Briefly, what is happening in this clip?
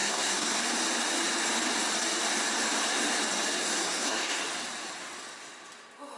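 Steady whirring rush from a pedal-driven exhibit: a stationary bicycle spinning a wall of rotating picture slats.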